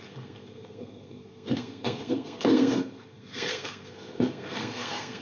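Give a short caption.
Potting compost being scooped by hand and dropped into a square plastic plant pot, with dry rustling and scraping and a few sharp knocks of hands and pot against the plastic trays and table.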